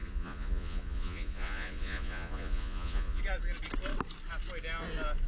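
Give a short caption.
Wind buffeting the microphone with a steady low rumble, under faint voices talking in snatches.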